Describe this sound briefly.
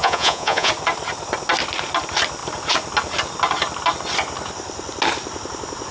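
Scattered sharp snaps and clicks of dry bamboo being handled.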